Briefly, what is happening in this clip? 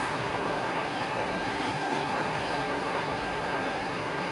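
Machinery on a coconut-shell charcoal briquette production line running steadily: a continuous loud mechanical din with a regular low throb. The conveyor belt carrying the freshly cut briquette cubes is part of it.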